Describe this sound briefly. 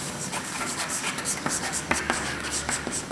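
Chalk writing on a chalkboard: faint, irregular taps and scrapes as the chalk strokes out letters.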